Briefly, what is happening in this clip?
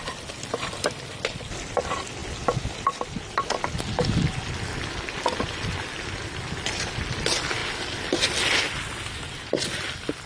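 Fried catfish pieces being tipped into a metal wok and stirred in with onion, chili and ginger in hot oil: irregular sharp knocks and scrapes of a utensil against the wok over a light sizzle.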